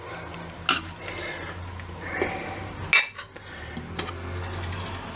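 Metal spoon stirring a stew in a stainless steel pot, with sharp clinks of spoon on pot, the loudest about one and three seconds in, over a faint low hum.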